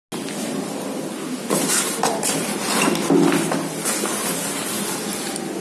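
Paper pages of a notebook being turned and handled, rustling with a few light clicks and one sharper knock in the middle, over a steady hiss.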